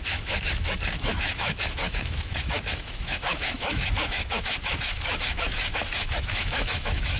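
Handsaw cutting through a fallen oak branch in quick, even back-and-forth strokes, the teeth rasping through the wood.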